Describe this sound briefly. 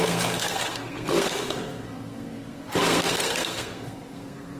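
Sewing machine stitching gathered fabric in four short runs, each starting abruptly and tapering off as the machine slows, with pauses between as the fabric is repositioned.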